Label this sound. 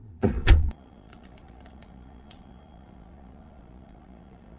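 spoon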